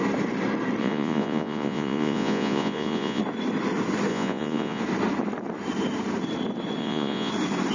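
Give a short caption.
Auto-rickshaw running through city traffic, heard from inside its open cabin: a steady engine and road noise.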